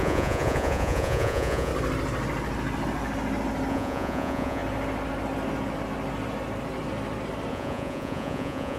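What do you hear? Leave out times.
Engine-driven ice crusher and bucket conveyor running steadily, loading crushed ice for fishing boats, with a low engine drone and throb.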